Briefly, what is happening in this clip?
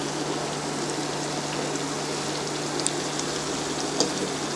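Banana-and-wheat-flour batter balls frying in hot oil in a multi-cavity appe pan, a steady sizzle.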